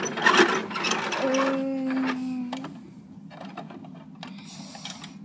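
Plastic clicking and rattling as the rear loader and bin of a toy garbage truck are worked by hand. A steady hum comes and goes in three stretches over the clatter.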